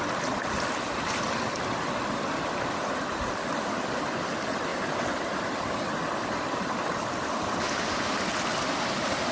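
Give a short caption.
Steady rushing of a stream running over a rocky riffle.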